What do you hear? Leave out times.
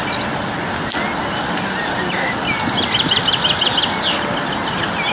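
Small songbirds chirping and twittering over steady background noise.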